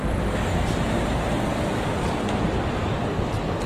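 Steady outdoor background noise: an even low rumble with a hiss over it, and no distinct events.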